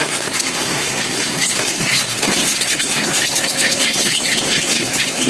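Hands squeezing and pressing a wet wool felt lump while laying loose fibres onto it: a dense, irregular run of small wet crackles and clicks.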